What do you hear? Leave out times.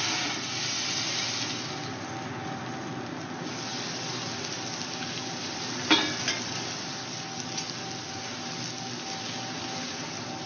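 Kurobuta pork steak pieces sizzling steadily on a flat-top teppanyaki griddle, with a handful of sharp clinks of a metal spatula and fork against the hot iron.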